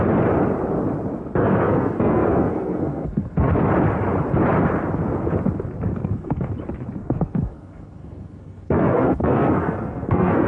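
Gunfire on an old film soundtrack: about seven loud shots, each ringing out and dying away over a second or so, with a quieter rapid crackle between about four and a half and seven and a half seconds in.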